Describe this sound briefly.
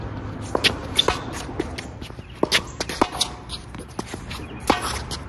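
Tennis balls struck with rackets in a fast volley rally.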